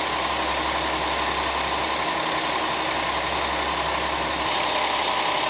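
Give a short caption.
JR West KiHa 40-series diesel railcars with their engines running steadily, a low pulsing throb under a steady hum.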